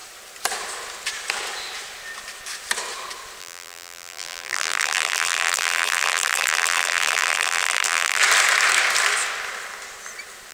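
Tennis ball struck by rackets three times in a short rally, sharp pops with a little echo. Then an audience applauds: the applause starts about five seconds in, holds for about four seconds and fades out.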